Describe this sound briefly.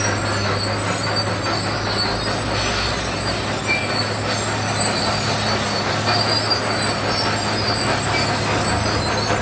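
Crawler bulldozer working over rock fill: its diesel engine runs steadily under a continuous clatter and squeal of steel tracks.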